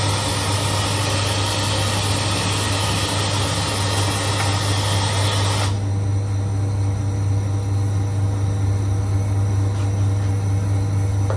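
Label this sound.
espresso machine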